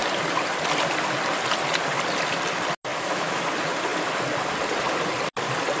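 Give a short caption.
A shallow stream rushing over rocks, a steady wash of water, with a few brief dropouts where the sound cuts out for an instant.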